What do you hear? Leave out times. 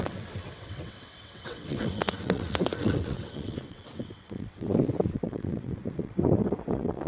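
Nottingham Express Transit light-rail tram running.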